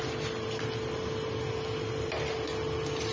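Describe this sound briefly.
Electric mini food chopper run in a few short pulses while blending a marinade, over a steady hum.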